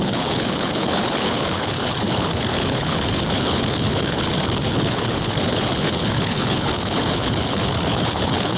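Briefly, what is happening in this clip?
Steady rush of wind buffeting the microphone.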